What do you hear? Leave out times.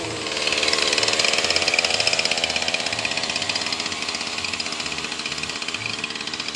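Poulan Pro PP5020AV two-stroke chainsaw starting and running on its newly replaced ignition module, a sign that the repair worked.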